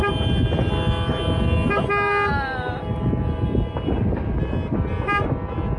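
Vehicle horns honking: a quick run of short toots, a longer blast about one and a half seconds in whose pitch slides down as it ends, and another short toot near the end. Beneath them runs a dense low rumble.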